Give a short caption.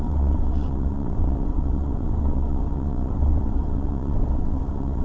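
Steady low rumble inside the cabin of a stationary car with its engine idling.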